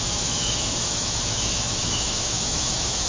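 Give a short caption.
Steady high-pitched hiss of outdoor background noise with a low hum beneath it, unchanging throughout.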